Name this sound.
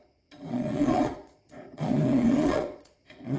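hand file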